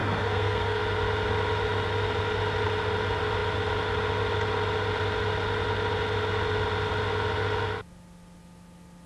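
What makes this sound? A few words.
traffic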